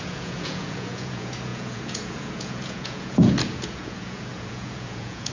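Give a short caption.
Scattered light taps and clicks from plastic baskets being carried and handled.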